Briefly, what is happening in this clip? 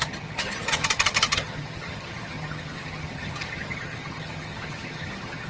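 Folding metal Firebox stove being handled and assembled.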